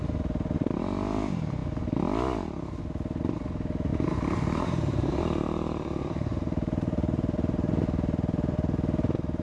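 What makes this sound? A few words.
motorcycle engine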